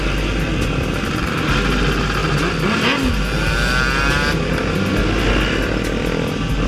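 KTM Super Duke 1290's V-twin engine running as the motorcycle is ridden on the road, with the pitch briefly rising and falling about two and a half to three and a half seconds in.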